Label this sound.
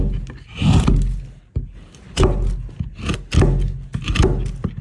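wood chisel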